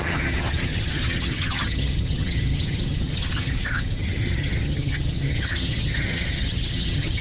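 Water pouring steadily from the end of a plastic pipe onto muddy ground: the outflow of a running solar-powered submersible well pump.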